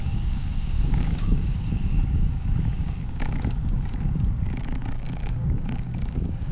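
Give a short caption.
Wind buffeting the microphone of a camera on a moving road bike: a steady low rumble.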